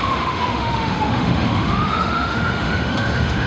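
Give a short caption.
Emergency vehicle siren wailing.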